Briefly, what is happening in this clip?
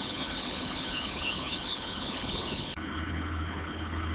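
Passenger trains at a station platform. First a GWR Intercity Express Train runs past with a steady rolling noise and a high ringing tone from the wheels.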